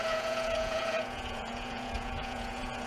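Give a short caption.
8x12 mini metal lathe running steadily, its motor and gearing giving a constant hum-whine.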